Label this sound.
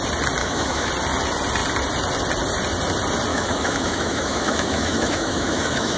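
model train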